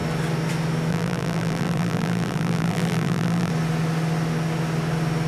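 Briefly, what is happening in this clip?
Steady low hum with a faint hiss, the background tone of a workshop, with a few faint ticks.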